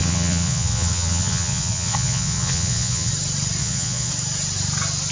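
A motor engine running steadily with a low drone, under a constant high hiss, with a brief faint chirp about two seconds in.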